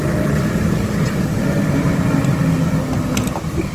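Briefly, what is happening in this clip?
Steady low engine hum whose pitch shifts slowly, like a motor running some way off.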